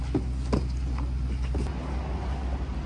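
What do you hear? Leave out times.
A steady low hum, with scattered knocks and rustles as a cardboard box is opened and alloy wheels are handled.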